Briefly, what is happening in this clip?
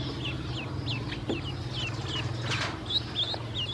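Ducklings peeping.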